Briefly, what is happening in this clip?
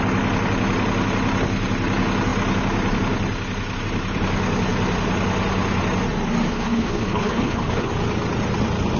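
Sonalika tractor's diesel engine running steadily while driving, heard close up from the driver's seat; its engine note shifts a couple of times.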